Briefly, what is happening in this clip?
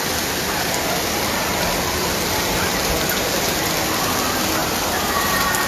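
Rain falling steadily, an even hiss with no let-up.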